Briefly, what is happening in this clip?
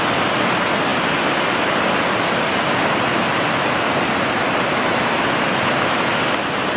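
Steady rush of river water running over rocks, a full even noise that shifts slightly in tone and level a few times.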